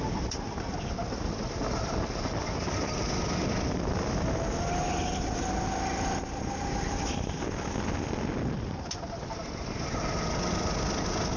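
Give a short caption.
Sodi rental go-kart running at racing speed, heard from the driver's seat with heavy wind and road rumble on the onboard microphone.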